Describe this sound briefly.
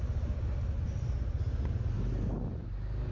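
Motorcycle engine running under way, mixed with wind and road noise on the microphone.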